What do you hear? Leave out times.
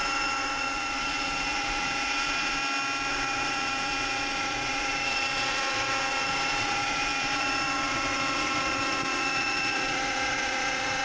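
T-Rex 600 Nitro Pro radio-controlled helicopter in flight, its OS 50 Hyper two-stroke glow engine with a Hatori performance muffler running loud and steady.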